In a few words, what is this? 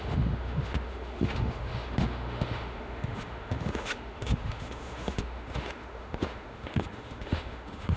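footsteps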